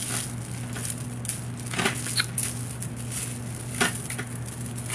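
Scattered light clicks and rustles of a multi-strand necklace of acrylic beads and metal chains being handled.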